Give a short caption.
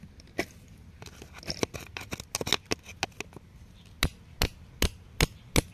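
Steel chisel tapping and scraping against rock and loose gravel.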